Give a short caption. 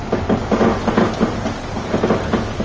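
Soft rain: a quiet hiss of falling rain with many irregular light taps of individual drops.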